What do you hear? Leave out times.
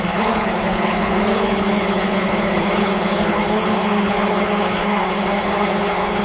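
Cheerson CX-20 quadcopter's four electric motors and propellers whirring steadily, close to the onboard camera, with a strong hum and a slight wavering in pitch as the motors adjust in flight.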